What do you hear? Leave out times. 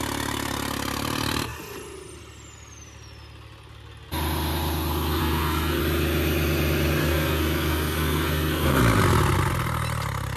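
John Deere tractor diesel engines revving hard under load, their pitch rising and falling again and again as two hitched tractors pull against each other in a tug-of-war. The sound changes abruptly several times.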